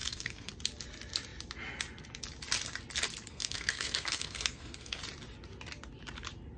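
Plastic wrapper of a Jeżyki Classic chocolate bar crinkling and tearing as it is handled and opened by hand, dying away near the end.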